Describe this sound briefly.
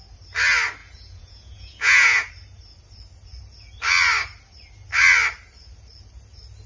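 A hungry pet crow cawing over and over while it is hand-fed.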